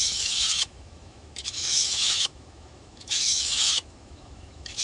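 Knife edge stroked over sandpaper wrapped tight around a flat wooden block. Four scraping strokes, about one every second and a half, alternating from one side of the blade to the other.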